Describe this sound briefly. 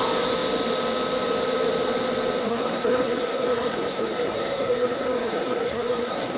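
TIG welding arc on steel car body sheet metal, a steady buzzing hum.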